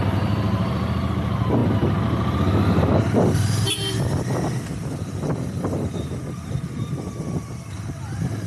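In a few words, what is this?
motorcycle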